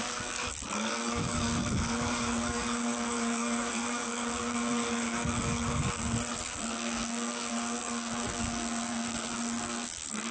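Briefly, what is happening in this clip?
Steady motor hum at one unchanging pitch, with gusts of wind buffeting the microphone.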